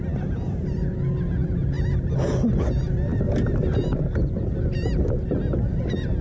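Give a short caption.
Birds calling over open water, many short wavy notes repeated again and again, over a steady low rumble of wind and water.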